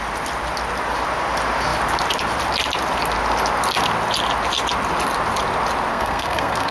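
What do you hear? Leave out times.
Labrador puppy chewing a raw chicken leg.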